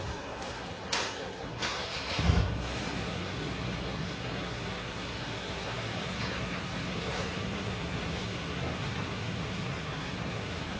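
Ford Ranger Wildtrak 2.2-litre four-cylinder turbo-diesel started up through its new full stainless-steel exhaust and custom downpipe. After a couple of clicks it catches about two seconds in and settles into a steady idle.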